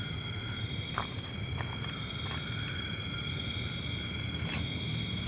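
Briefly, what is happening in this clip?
Chorus of chirping insects: several steady, pulsing high-pitched songs layered at different pitches, with a few faint clicks.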